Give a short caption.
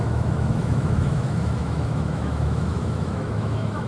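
A diesel-electric locomotive drawing a passenger train slowly into a station, its engine a steady low drone that grows a little louder as it approaches.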